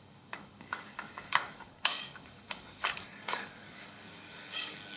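A series of light plastic clicks and knocks as a mains plug is handled and pushed into a wall socket. Right at the end a steady electrical buzz starts up from the energised bucking-coil transformer.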